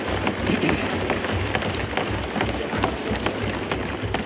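Members of the National Assembly thumping their wooden desks in approval: a dense, irregular patter of many knocks over a low rumble.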